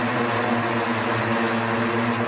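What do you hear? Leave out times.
SkyDrive electric multi-rotor flying car hovering: its rotors give a steady, even hum with a hiss of rushing air over it.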